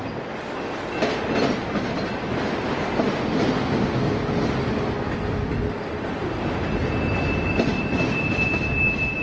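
Autorack freight cars of a CSX train rolling steadily past, wheels clacking over the rail joints. About six and a half seconds in, a steady high-pitched wheel squeal starts as the train works through the curved connection from the westbound B&O line to the northbound C&O line.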